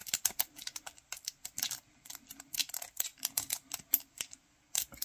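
City rake being raked in the keyway of a small TSA travel padlock: a run of quick, irregular metallic clicks and ticks as the pick scrapes over the pins, stopping shortly before the end. The lock stays shut.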